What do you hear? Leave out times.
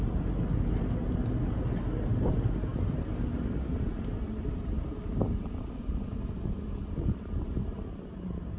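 Cruise boat's engine running with a steady low rumble, with wind buffeting the microphone.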